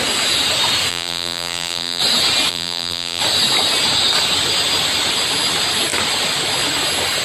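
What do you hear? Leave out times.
Shallow river water running over rocks and snags, a steady rushing hiss, with a couple of faint clicks.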